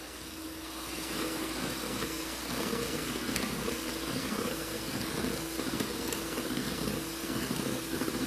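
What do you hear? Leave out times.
Electric mixer running with its twin beaters whipping chilled heavy cream into chantilly: a steady motor hum with the whir and slosh of the beaters.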